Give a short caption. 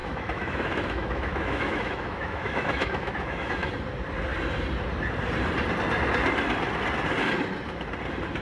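Freight train of covered grain hopper cars rolling past close by.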